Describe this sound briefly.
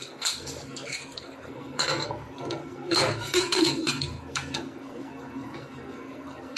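Aluminium pressure cooker lid being put on and closed.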